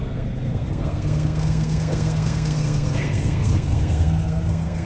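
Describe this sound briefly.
Two pairs of cars accelerating hard side by side in roll races, their engine notes climbing through the gears. First come a VW Golf R's turbo four and an Audi.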